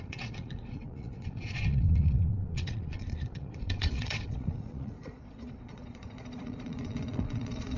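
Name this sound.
ceiling fan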